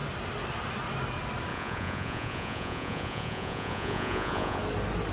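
Steady traffic noise from the street, with a low rumble swelling near the end.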